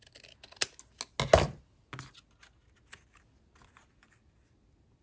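Scissors cutting a small photo print: a few short, sharp snips, the loudest about one and a half seconds in, followed by faint ticks of card and paper being handled.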